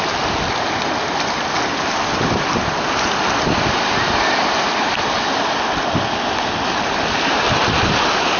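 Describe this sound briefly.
Ocean surf washing steadily over rocks, with low rumbles of wind on the microphone.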